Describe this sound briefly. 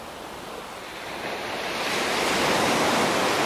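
Small waves breaking and washing up a sandy beach.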